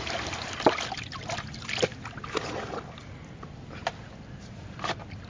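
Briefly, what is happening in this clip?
Water splashing and sloshing, with scattered sharp clicks and knocks.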